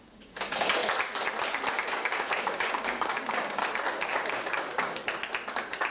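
Small audience applauding, starting about half a second in and holding steady.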